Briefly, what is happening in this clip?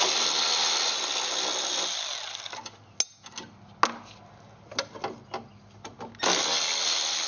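Cordless electric ratchet running in short bursts as it backs bolts out of a steel mower-deck bracket, with small clinks of parts between.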